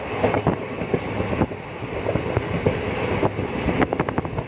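Passenger train running along the track, heard from inside the moving coach: a steady rumble with irregular knocks from the wheels and rails, and a quick run of clicks near the end.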